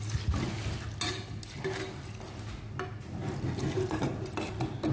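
Water poured into a hot pot of chicken adobo sauce, hissing and sizzling, while a metal ladle scrapes and clinks against the pot as it is stirred.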